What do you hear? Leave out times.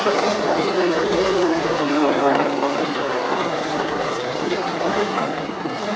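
AgustaWestland AW109 Grand twin-turbine helicopter lifting off and climbing away, its turbines and rotor running at full power in a steady roar.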